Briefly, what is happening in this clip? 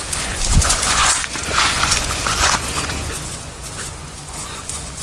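Dogs playing together on grass: irregular dog vocal sounds and scuffling.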